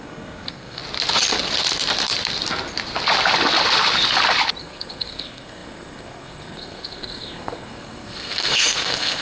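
Rustling and crackling of dry oil palm fronds and undergrowth being trodden on and brushed through, in two bursts: one starting about half a second in and lasting over three seconds, another near the end.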